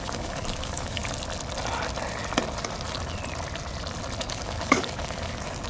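Shakshuka with stewed meat sizzling and bubbling in a hot kazan while a metal spoon scoops it into a stainless steel bowl. Two sharp clinks of the spoon on metal come about two and a half seconds and five seconds in.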